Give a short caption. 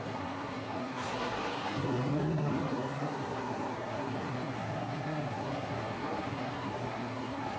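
Heavy diesel engine running steadily over city street traffic.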